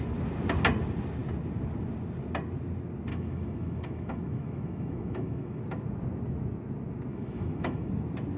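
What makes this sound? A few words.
wind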